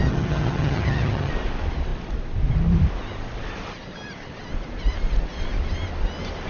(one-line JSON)
{"title": "La Push, Washington, Stati Uniti - The perfect sea", "date": "2015-02-28 12:35:00", "latitude": "47.91", "longitude": "-124.64", "timezone": "America/Los_Angeles"}